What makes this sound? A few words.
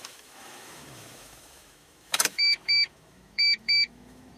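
car chime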